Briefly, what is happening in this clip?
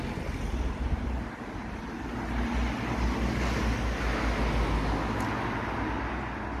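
Road traffic.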